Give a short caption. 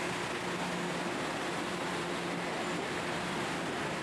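Budd M3 electric multiple-unit train running through a station, with a steady rushing noise and a low hum from its equipment.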